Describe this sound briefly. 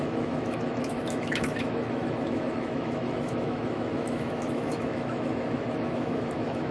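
Water running steadily into a sink basin full of water, with scattered drips and small splashes as a hand moves in the water.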